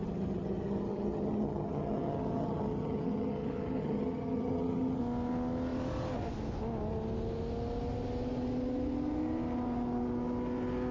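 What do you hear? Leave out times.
A high-powered car engine at full throttle under hard acceleration, its pitch climbing steadily through each gear.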